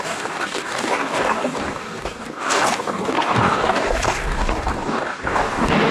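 Kayak paddle splashing and dripping in calm river water. About five and a half seconds in, this switches abruptly to the steady rush of a small rapid.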